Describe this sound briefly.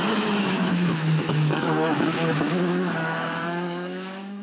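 Rally cars driven hard through bends, engines revving up and dropping in pitch with gear changes and lifts, in four separate passes split by cuts. The first pass is a BMW 318 rally car, and the later passes include Skoda Fabia R5s with their turbocharged four-cylinder engines.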